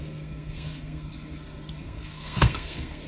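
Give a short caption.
Cardboard product box being handled and turned over on a work mat: sliding rustles and a few light knocks.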